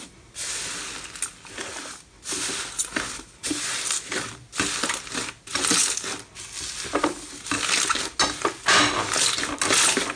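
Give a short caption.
Hands pressing, squeezing and kneading slime in a series of clips: a dense run of crackling, popping and squishing clicks.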